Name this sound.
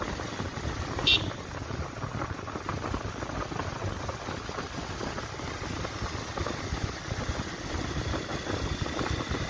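motorcycle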